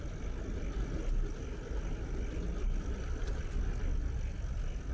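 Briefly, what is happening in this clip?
Wind buffeting the microphone while riding a folding bike, with the low rumble of its tyres rolling over wooden boardwalk planks.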